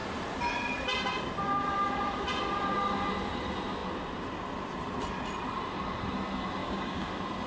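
Tram running past on street rails, with a horn sounding for about two seconds about half a second in.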